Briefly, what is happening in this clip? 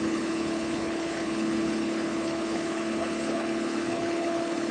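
A crane's diesel engine running steadily.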